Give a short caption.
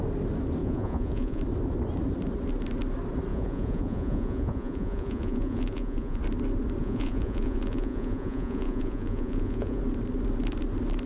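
Steady low rumble of riding a bicycle: wind over the microphone and tyres on the road, with scattered light clicks and rattles.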